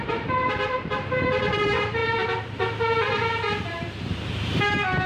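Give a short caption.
Bus 'basuri' telolet horn, a set of electric air-horn trumpets, playing a tune note by note over the rumble of passing traffic.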